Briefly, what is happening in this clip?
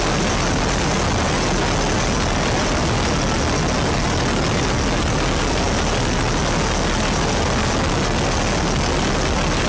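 Great Lakes biplane in flight: its engine and propeller running steadily under a heavy rush of wind over the wing-mounted microphone. Loud and unbroken, with a steady low drone beneath the wind noise.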